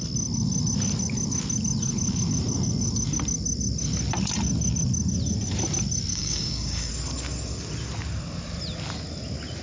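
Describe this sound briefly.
Steady high chirring of insects.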